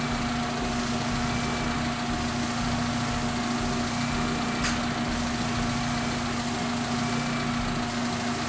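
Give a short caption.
Daihatsu Taruna EFI four-cylinder petrol engine idling steadily, heard close up in the open engine bay, while its idle speed is turned down from about 1100 rpm toward 800 rpm.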